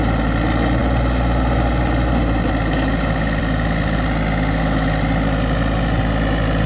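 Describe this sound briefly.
Yanmar F200 compact tractor's diesel engine running steadily under load as it drives a rear rotary tiller through the soil.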